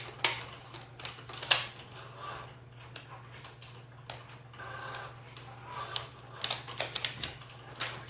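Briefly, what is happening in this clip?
Irregular crackling and clicking of the clear plastic carrier sheet on heat-transfer vinyl as it is rubbed and peeled off a cotton T-shirt, over a low steady hum.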